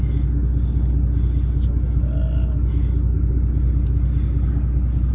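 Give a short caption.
Boat engine running steadily at low revs, a constant low rumble with a steady hum.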